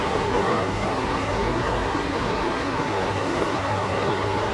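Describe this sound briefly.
Steady machine-hall hum, an even mechanical drone with a few held tones, such as running ventilation or machinery, with a few faint clicks.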